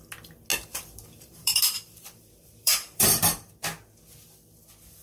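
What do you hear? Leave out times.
Spoon clinking and scraping against a bowl as thick chili seasoning is scraped out onto the fish.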